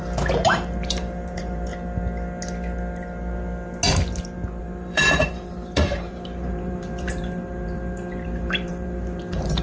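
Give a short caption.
Cold water splashing and dripping as steamed rice cakes are rinsed in a glass bowl and scooped out with a metal slotted ladle, with scattered small ticks and a few sharp clinks.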